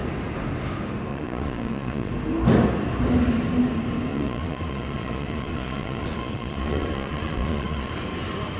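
JR East E131-1000 series electric train rolling slowly into the platform and braking to a stop, with steady running noise and a thin steady whine, and a knock about two and a half seconds in.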